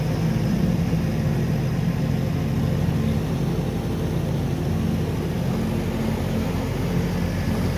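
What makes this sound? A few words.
boat engine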